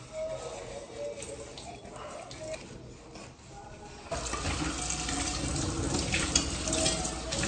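Dishes being washed by hand at a stainless steel kitchen sink. A sponge scrubs quietly, then about halfway through the tap is turned on and water runs steadily into the sink as cutlery is rinsed.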